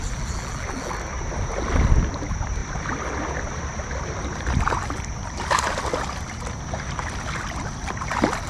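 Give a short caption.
A hooked smallmouth bass thrashing and splashing at the water's surface while being reeled in: several sharp splashes over a steady hiss.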